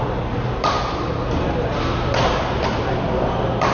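Badminton rackets striking a shuttlecock in a rally: three sharp hits about a second and a half apart, echoing in a large hall, over a murmur of voices.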